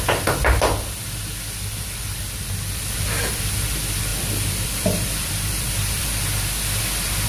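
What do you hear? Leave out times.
Fish frying in oil in a pan over a gas burner, a steady sizzle.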